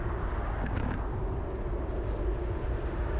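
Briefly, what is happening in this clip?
Steady wind rumble on a bike-mounted camera's microphone, mixed with road noise as the bicycle rides along, and motor traffic passing. A few short knocks, likely bumps in the road, come at intervals.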